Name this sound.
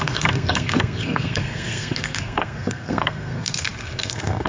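bird, food handling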